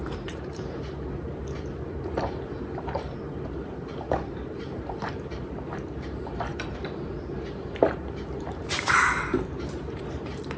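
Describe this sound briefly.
Close-miked chewing of rice and goat curry eaten by hand, heard as many scattered short, sharp mouth clicks over a faint steady hum.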